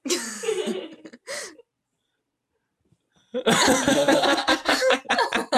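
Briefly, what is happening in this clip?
A person laughing off camera.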